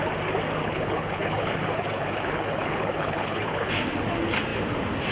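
Steady rush of floodwater flowing across a flooded street. About four seconds in, the sound changes and brief swishes come roughly every half second.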